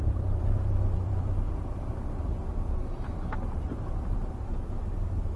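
Steady low rumble of a 2012 Chevrolet conversion van's engine and tyres on pavement while driving, heard from inside the cabin. It eases off slightly about one and a half seconds in.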